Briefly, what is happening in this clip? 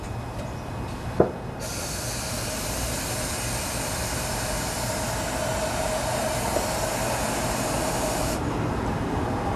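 A long, steady hiss of pressurized spray on the carburetor parts being cleaned.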